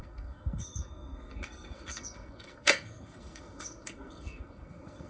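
A single sharp shot from an SMK air pistol about three seconds in, with birds chirping now and then.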